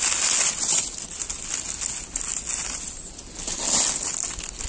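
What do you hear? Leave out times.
Dry fallen leaves crinkling and rustling as hands brush through them, in bursts.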